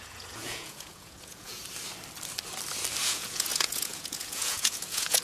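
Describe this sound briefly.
Rustling and crackling of dry stalks and loose soil being disturbed.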